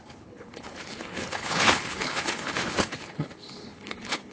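Paper and a clear plastic bag crinkling and rustling as they are handled, loudest about two seconds in, with a few light clicks later on.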